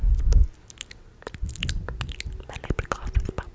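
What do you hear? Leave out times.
Close-miked ASMR mouth sounds: quick wet clicks and lip smacks in a rapid, irregular string.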